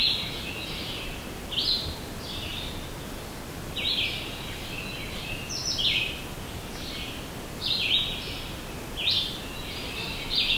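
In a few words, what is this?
bird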